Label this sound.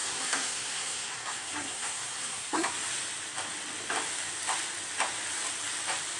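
stir-frying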